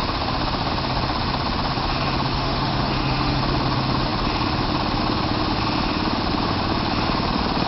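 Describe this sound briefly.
Homemade electrostatic corona motor running unloaded after being revved up, its shaft spinning a small ring magnet. It gives a faint, steady hum and hiss.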